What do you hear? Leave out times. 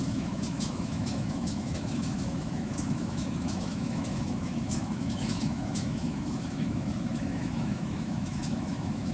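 A steady low rumbling hum runs unbroken throughout, with faint scattered high-pitched clicks and crackle over it.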